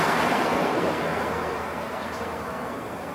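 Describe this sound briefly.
A vehicle passing by.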